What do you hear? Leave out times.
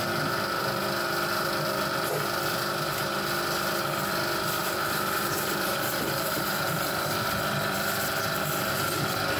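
Tiwul granulator running: its electric motor and drive turn the tilted stainless-steel pan with a steady whine.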